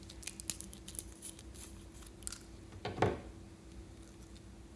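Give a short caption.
Small plastic clicks, taps and rustles as toy cone-shaped containers with figure tops are handled over a glass dish.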